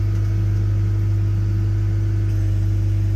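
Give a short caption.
John Deere 310SG backhoe's four-cylinder diesel engine running steadily, heard from inside the cab as the backhoe is worked, with its level sagging briefly a couple of times.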